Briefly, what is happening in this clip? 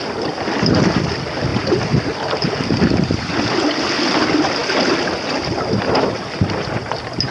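Wind buffeting the microphone and water rushing past a small moving boat, uneven and gusty, with a steady high hiss underneath.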